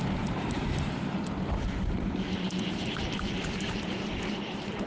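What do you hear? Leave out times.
Wind buffeting the microphone over the steady rush of a river.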